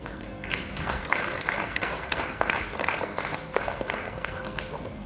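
Audience applauding, starting about half a second in and dying away near the end, with a few sharp single claps close by.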